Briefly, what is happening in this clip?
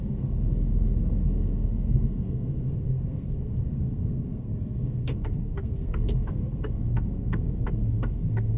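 Vehicle engine and road noise heard from inside the cab, a steady low rumble while driving.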